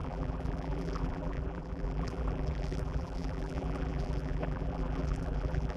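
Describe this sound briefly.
Wind buffeting the microphone at sea: a steady, loud low rumble of noise, with a few faint clicks.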